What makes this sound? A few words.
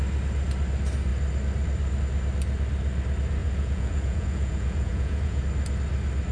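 diesel engine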